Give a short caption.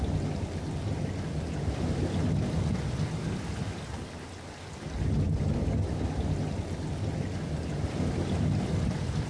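Rain with low rumbling thunder.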